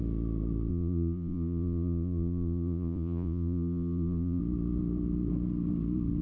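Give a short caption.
Sport motorcycle engine idling steadily.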